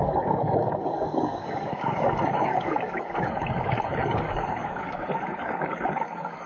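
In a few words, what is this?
scuba bubbles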